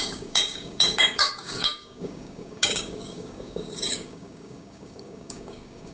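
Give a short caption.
Steel ladle clinking and scraping against stainless steel pots as a butter and red-pepper sauce is ladled and tipped from a saucepan into a pot of beans.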